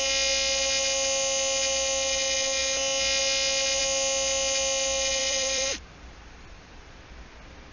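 Electric drill running at a steady speed with a high whine and hiss. It stops abruptly about six seconds in.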